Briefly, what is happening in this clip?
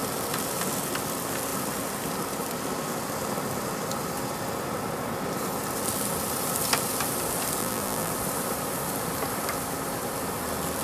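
A Traeger Ranger pellet grill running with a steady hum and hiss, and a few light clicks of metal tongs on the grate.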